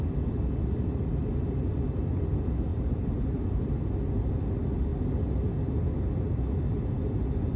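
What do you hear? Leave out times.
Steady cabin noise inside an Airbus A321neo on descent: an even low rumble of airflow and engine.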